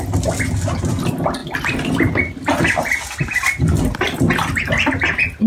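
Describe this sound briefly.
A group of ducklings peeping in short, high chirps over and over while they dabble and splash in shallow bathwater.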